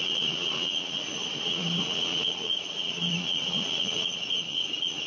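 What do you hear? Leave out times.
Double twist copper wire bunching machines running at speed: a steady, loud high-pitched whine with a fine fluttering texture, over a fainter low motor hum.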